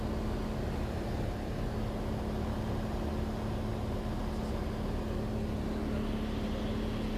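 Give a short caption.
Cessna 182's engine and propeller running steadily in cruise flight, heard inside the cockpit: a constant drone with a steady low hum over the rush of air.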